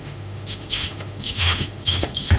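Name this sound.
knife peeling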